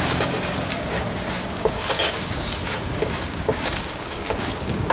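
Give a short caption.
Food-preparation clatter: irregular knocks and clinks of utensils and dishes.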